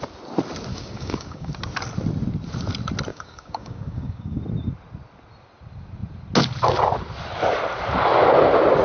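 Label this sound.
rifle shot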